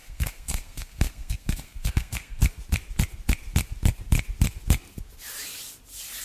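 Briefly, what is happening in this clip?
Fast hand sounds on a close microphone: fingers and palms rubbing and fluttering.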